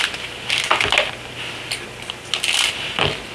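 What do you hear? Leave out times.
SPx hockey trading cards being handled and flipped through by hand, giving a string of irregular rustling, scraping and crinkling noises.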